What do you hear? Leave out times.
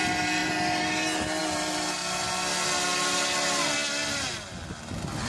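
Two-stroke glow engine of a radio-controlled model airplane running at high speed.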